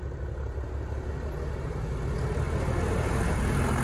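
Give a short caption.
Class 37 diesel locomotive hauling a test train through a station.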